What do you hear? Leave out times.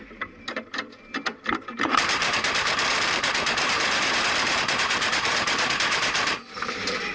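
Gunfire from a ZSU-23-4's four 23 mm autocannons.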